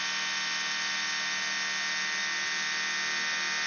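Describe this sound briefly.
Tornos GT32 Swiss lathe polygonal turning brass: the main spindle and the rotating polygon cutter spin in step, giving a steady, even whine as the flats are cut.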